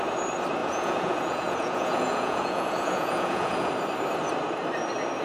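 Radio-controlled model trucks driving: thin high whines that rise and fall in pitch as the models speed up and slow down, over a steady even din.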